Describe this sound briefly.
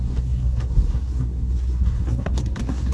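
Steady low drone of the sportfishing boat's engine.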